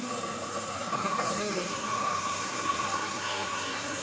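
DC shunt motor running at a steady speed: a constant hum with a steady high whine.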